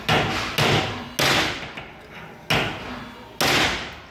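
Hammer striking a clamped Faraday Motion 6364S electric skateboard motor, a strength test to see whether it bends. About six sharp metallic blows at uneven intervals, each ringing briefly, the hardest near the end.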